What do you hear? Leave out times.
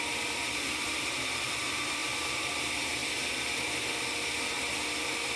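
Cabinet table saw running at full speed with a steady whine while a flat workpiece is pushed along the fence through the blade.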